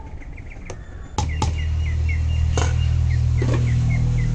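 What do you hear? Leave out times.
A small bird chirping a quick, repeated short note over and over.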